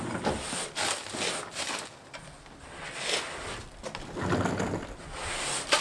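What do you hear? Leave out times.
Gloved hands packing and smoothing a wet plaster-and-cement mix on a board, with irregular scraping and crunching and scattered sharp clicks and knocks.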